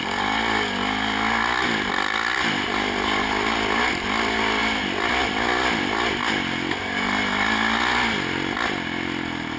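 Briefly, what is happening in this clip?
ATV engine revving up and down as it is ridden hard over a rough dirt trail, with clatter and knocks from the bumps.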